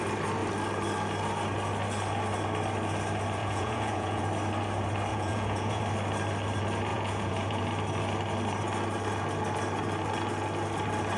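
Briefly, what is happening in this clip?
Electric meat grinder running steadily with a strong low hum, its auger grinding frozen ice cream bars and their wooden sticks.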